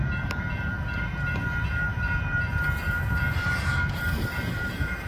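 Railroad grade-crossing warning bell ringing steadily over the low rumble of a train.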